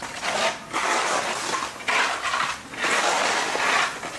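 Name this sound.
shovel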